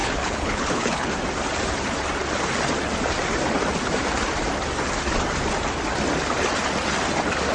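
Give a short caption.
Steady rush of lake water and wind, heard from a boat moving slowly across the water.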